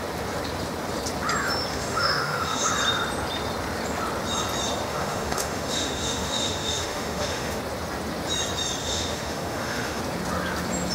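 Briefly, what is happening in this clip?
Light misty rain falling, a faint steady hiss. Birds chirp repeatedly in short high clusters, with a few lower calls.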